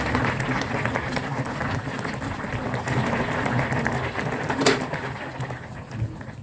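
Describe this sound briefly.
Coconut-milk broth with water spinach bubbling in a pan while a spatula stirs it, with a steady crackle.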